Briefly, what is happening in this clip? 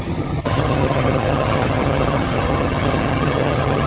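Heavy diesel machinery running steadily, dump trucks and a bulldozer.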